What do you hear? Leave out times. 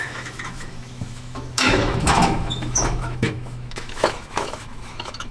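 Metal clanks and knocks on a John Deere combine: boots on the steel platform and steps, a sheet-metal engine-bay access panel swung open, and the engine oil dipstick pulled for an oil check.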